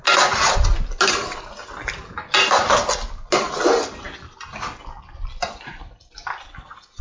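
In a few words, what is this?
spoon and pot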